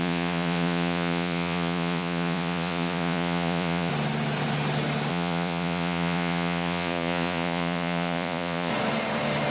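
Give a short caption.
Single-engine propeller aircraft's engine and propeller droning steadily in flight, heard from inside the cockpit.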